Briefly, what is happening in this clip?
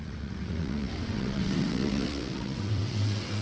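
A road vehicle's engine running and accelerating past.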